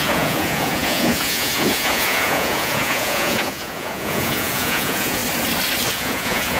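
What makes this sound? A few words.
pressure washer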